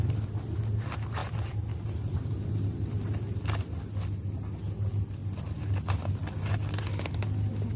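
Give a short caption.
A clear plastic bag crinkling and rustling as hands handle and tie it, in many short, irregular crackles.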